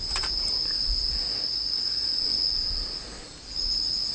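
Night insects calling in a steady, high-pitched chorus that drops out briefly past the middle and then resumes. A couple of light clinks of a spoon in a metal bowl come near the start.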